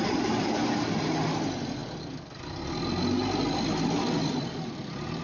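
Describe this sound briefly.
Diesel engine of a JCB 3DX backhoe loader working.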